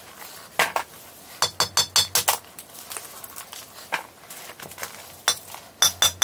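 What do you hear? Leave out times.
Small metal-headed hammer tapping a large block of chalk, chipping off flakes.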